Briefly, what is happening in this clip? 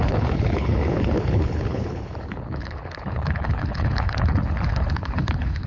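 Wind rumbling on the microphone of a moving two-wheeler.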